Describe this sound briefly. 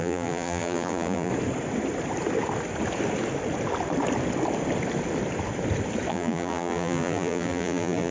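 Small sea waves lapping and splashing against shore rocks: a steady, uneven wash of water.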